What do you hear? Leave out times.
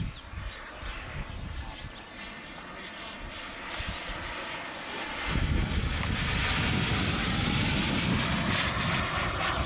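Gas turbine of a King Cat radio-controlled jet in flight: a loud jet rush and whine that swells and fades, its pitch rising and falling as the plane makes passes.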